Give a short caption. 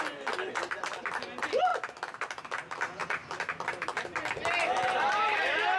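A small group clapping hands in quick, uneven claps.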